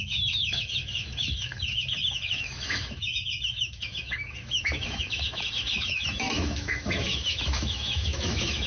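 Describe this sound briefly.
A brood of 20-day-old chicks and ducklings peeping non-stop, a dense chorus of short high peeps.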